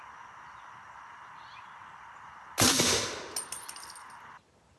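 A single suppressed shot from a .300 Blackout AR fitted with a Silencerco Hybrid 46M, firing a subsonic 220-grain load, about three seconds in. It is a sharp crack with a short ringing tail, followed by a few light metallic clicks. A faint steady hiss underneath cuts off suddenly shortly after.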